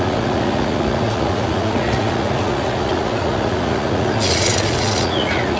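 A steady low hum with a few short descending bird chirps near the end, and a brief high hiss about four and a half seconds in.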